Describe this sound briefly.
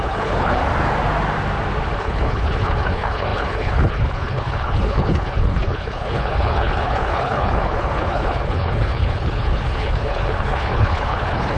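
Steady street noise heard from a moving bicycle: a heavy, even rush of wind on the microphone and road noise, with vehicles swelling past now and then.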